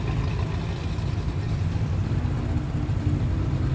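Classic first-generation Ford Mustang engines running at low revs as the cars roll slowly past, a loud, deep, steady exhaust note with no revving.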